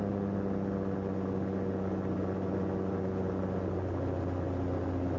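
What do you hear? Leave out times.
Osprey 2 amphibious seaplane's piston engine and propeller droning steadily in cruise, heard inside the cockpit with airflow noise.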